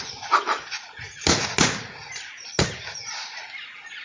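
Boxing gloves smacking focus mitts during pad work: one hit at the start, a quick pair about one and a half seconds in, and one more a second later.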